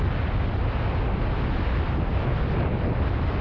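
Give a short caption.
Strong wind buffeting a GoPro's microphone in a steady, loud rumble, over the rush of a kiteboard planing across choppy water.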